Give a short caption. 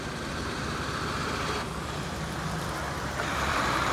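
A 1995 Ford LN8000 dump truck's engine running as the truck drives along the gravel lot.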